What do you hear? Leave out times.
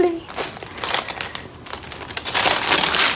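Tissue paper crinkling and rustling as a silk pillowcase is drawn out of its box and unwrapped.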